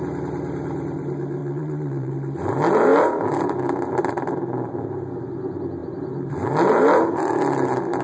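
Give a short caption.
2007 Ford Mustang GT's 4.6-litre V8 breathing through a Steeda exhaust with an X-pipe and no catalytic converters.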